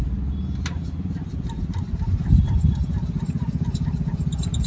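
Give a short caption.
Case 770EX backhoe loader's FPT diesel engine running at low speed, with light irregular ticks and squeaks over the low engine rumble.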